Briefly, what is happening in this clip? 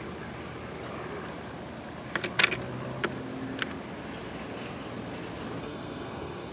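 Outdoor ambience: a steady high-pitched insect drone over a faint low hum.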